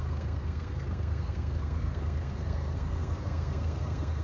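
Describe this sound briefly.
Engines of several antique farm tractors running at low speed as a column of them drives past.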